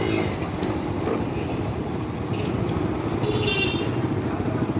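Motorcycle engine running steadily while riding along a street, with road and wind noise. A brief pitched sound comes right at the start, and another high one comes a little before four seconds in.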